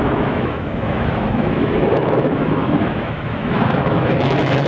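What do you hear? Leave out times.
Jet noise from a Su-30MKM fighter's twin AL-31FP afterburning turbofans, heard from the ground as the aircraft manoeuvres overhead. The noise is loud and steady.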